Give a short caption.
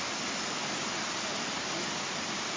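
Steady rush of falling water, an even hiss with nothing else standing out above it.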